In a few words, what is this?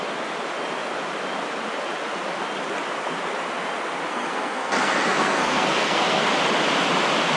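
river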